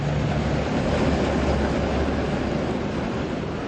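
Combine harvester running steadily while cutting grain, a dense, even machine noise with a low hum under it.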